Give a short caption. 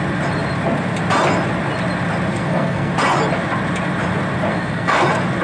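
Diesel pile hammer driving a pile.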